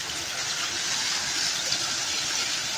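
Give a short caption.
Small fountain jets splashing into a shallow pool.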